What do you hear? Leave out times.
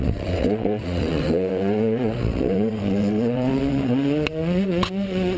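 KTM enduro dirt bike engine revving up and down as it is ridden along a rough trail.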